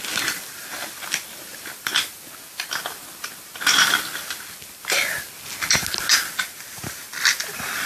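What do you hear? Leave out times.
Wooden toy train track pieces being handled and fitted, giving scattered light clicks, knocks and clatter with some rustling, in small clusters rather than a steady sound.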